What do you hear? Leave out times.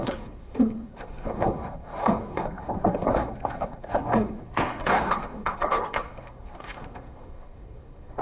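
Hands fitting a printer and its metal mounting bracket into a steel instrument panel.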